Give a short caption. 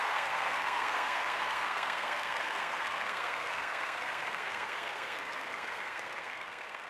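Crowd applauding.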